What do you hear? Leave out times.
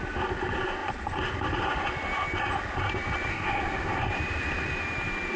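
Wind rushing over the camera microphone of a tandem paraglider coming in to land.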